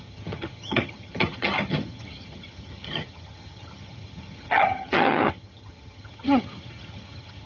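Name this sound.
dog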